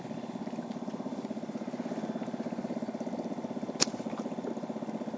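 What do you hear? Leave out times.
A small boat engine running steadily with a fast, even pulse.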